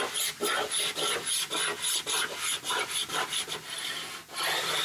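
Black chalk scratching faintly across a drawing in quick short strokes, about four a second, then one longer steadier stroke near the end.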